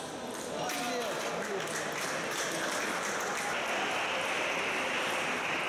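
Table tennis ball being hit back and forth in a rally, sharp clicks off the bats and table about a second apart, over the voices of spectators in the hall.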